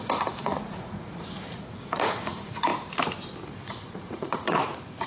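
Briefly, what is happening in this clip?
Plastic clips and tabs of a Lincoln MKX front grille clicking and snapping as they are pushed out of the bumper cover one by one with a small tool: a series of sharp clicks, about nine in all.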